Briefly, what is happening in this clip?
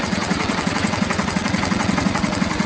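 Coventry Climax TMD forklift's CDMQ two-cylinder engine running under way, a fast, even pulsing beat.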